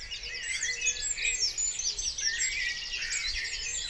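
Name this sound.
songbirds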